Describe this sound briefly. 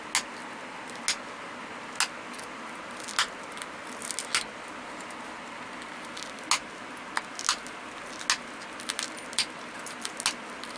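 Obsidian being pressure-flaked.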